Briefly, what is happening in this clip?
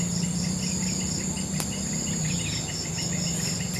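A chorus of insects in the vegetation.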